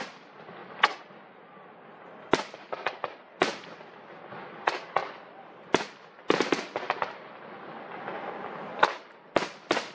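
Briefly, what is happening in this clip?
Aerial fireworks shells bursting in irregular succession: sharp bangs, often two or three close together, each trailing off in an echo.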